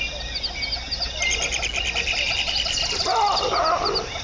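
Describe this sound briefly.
Wild birds calling again and again.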